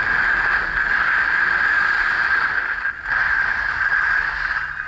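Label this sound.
skis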